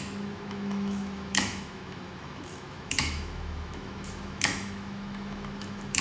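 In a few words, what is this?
valve body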